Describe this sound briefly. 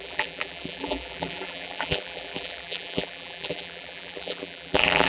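Kona Abracadabra mountain bike rattling and clattering over a rocky trail, heard through a camera mounted on its frame: a dense, constant chatter of clicks and knocks from the chain, suspension and tyres on rock.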